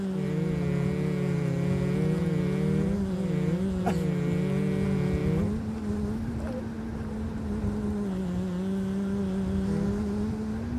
Farewell to Fogo Island Ferry Ramp Chip Stand - Humming billboard at chip stand parking lot
Humming billboard at chip stand parking lot during a windy afternoon. Witnessed / tickled by while waiting for the slowpoke ferry to Fogo Island with Priyanka, Robin, Chris, and Willem.